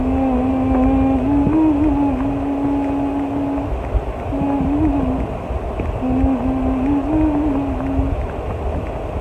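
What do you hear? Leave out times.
A woman humming a short tune in three phrases.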